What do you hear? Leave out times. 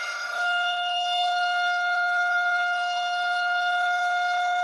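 Federal Signal 2001-130 rotating electromechanical outdoor warning siren sounding its steady alert tone.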